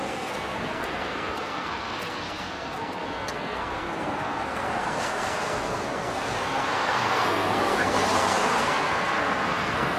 ул. Антикайнена, Петрозаводск, Респ. Карелия, Россия - At the Central Market public transport stop on Antikainen Street
At the "Central Market" public transport stop on Antikainen Street. You can hear cars driving on wet asphalt, people footsteps, some wind. It's a day. Warm winter.